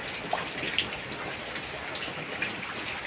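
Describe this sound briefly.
Heavy rain falling as a steady hiss, with water dripping from a tin roof in scattered separate drops.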